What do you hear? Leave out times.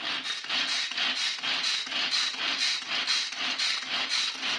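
Pull-cord manual food chopper being worked: the cord is yanked over and over, spinning the blades with a rhythmic whirring and rattling as they chop onion pieces inside the plastic-lidded bowl.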